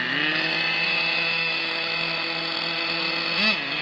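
Small nitro RC car engine idling steadily, with a quick throttle blip at the start and two more near the end.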